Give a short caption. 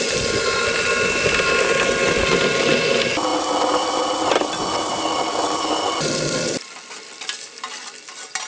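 Electric twin-shaft shredder chewing crushed aluminium cans.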